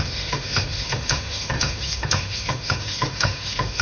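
Metal spoon stirring thick, creamy pasta in a stainless steel pot, with a few sharp clicks a second as the spoon knocks and scrapes against the pot, over the wet slop of the sauce.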